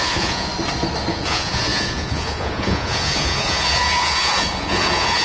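Freight train's covered hopper cars rolling past on a curve, their wheels running with a continuous rumble. High, steady flange squeals come and go on the curve, strongest near the start and again in the last couple of seconds.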